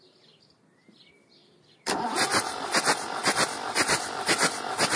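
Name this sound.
diesel engine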